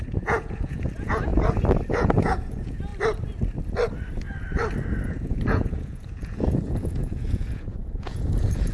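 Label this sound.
dog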